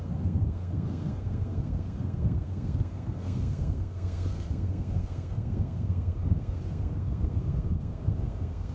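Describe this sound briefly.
Wind buffeting the microphone over choppy sea water, with a rushing, splashing wash of waves.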